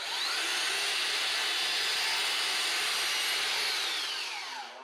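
Power miter saw switched on and cutting a walnut face-frame piece to its marked angle. The motor whines up to speed, runs steadily through the cut for about four seconds, then winds down near the end with a falling whine once the trigger is released.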